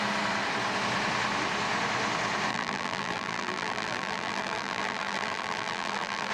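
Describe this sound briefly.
Diesel engine of a Mack grapple truck running steadily while its Prentice knuckleboom loader hoists a load of storm debris.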